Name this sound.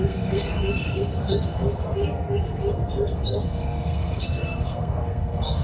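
bird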